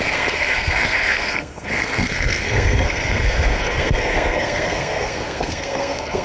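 Spinning reel being cranked to retrieve line, a steady whir that breaks off briefly about two seconds in, with a sharp click about four seconds in.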